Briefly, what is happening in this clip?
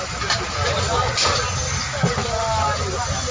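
Indistinct voices in the background over a low steady rumble, with a few sharp clicks and taps scattered through.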